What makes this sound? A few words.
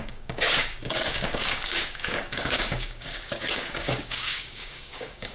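card pack wrapper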